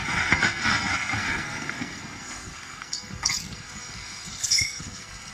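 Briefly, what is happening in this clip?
A Liebherr wheeled excavator and a Scania XT dump truck running their diesel engines at a steady low rumble while the excavator digs gravel with its hydraulics.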